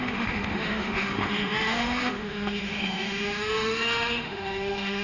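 A race car engine on the circuit accelerating hard, its pitch dropping at a gear change about two seconds in and then climbing steadily again.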